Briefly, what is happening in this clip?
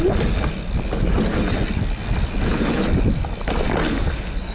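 Giant Trance mountain bike rolling down a dirt singletrack: tyres rumbling over the ground, with the bike knocking and rattling over bumps.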